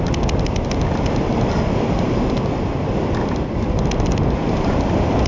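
Heavy wind buffeting on a hang glider's onboard camera in gliding flight: a steady low rushing rumble with frequent irregular sharp clicks.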